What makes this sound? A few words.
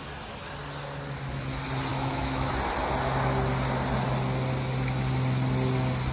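motor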